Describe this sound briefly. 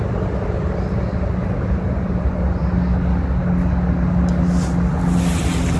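Wind buffeting the microphone, a steady low rumble.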